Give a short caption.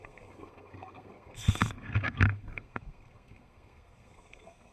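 Scuba diver breathing through a regulator underwater.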